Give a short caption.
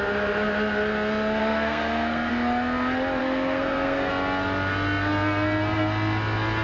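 Jaguar XJS racing V12 engine at full race pace, heard from inside the cockpit.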